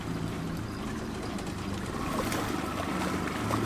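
Boat's outboard motor running steadily at trolling speed, a low even hum, with water washing around the hull.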